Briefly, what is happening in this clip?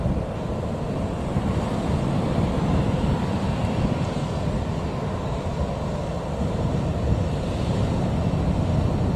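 Wind buffeting the microphone over the low, steady rumble of a Boeing 737-800's CFM56-7B jet engines as it taxis at idle thrust.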